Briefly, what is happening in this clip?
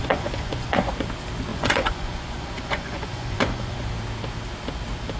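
Five or so sharp, irregular clicks of a Torx driver working small screws out of a console glove box lid's piano hinge, the tool tip seating and turning in the screw heads.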